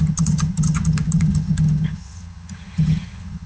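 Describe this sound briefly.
Typing on a computer keyboard.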